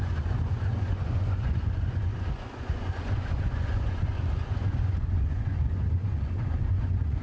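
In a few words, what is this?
motorboat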